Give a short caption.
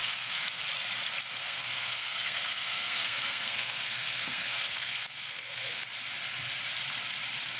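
Tuway clams cooking in a wok of bubbling sauce.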